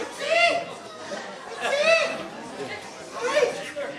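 Speech only: untranscribed voices talking, heard as chatter.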